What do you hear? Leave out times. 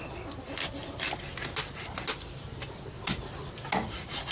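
A cleaver chopping a catfish into steaks on a chopping block.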